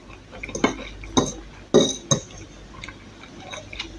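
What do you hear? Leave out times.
Metal fork clinking and scraping against a plate while twirling spaghetti.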